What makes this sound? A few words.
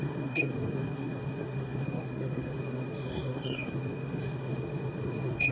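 beep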